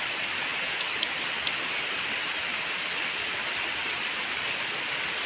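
Steady rushing hiss of outdoor background noise, with a few faint ticks between one and two seconds in.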